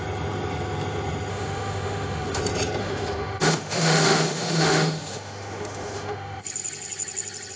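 Drill press motor running steadily while a twist drill bores into a steel blank. About three and a half seconds in, a louder, harsher stretch of the bit cutting metal lasts about a second and a half. Near the end the motor hum drops away and a lighter, higher cutting sound with quick ticks follows.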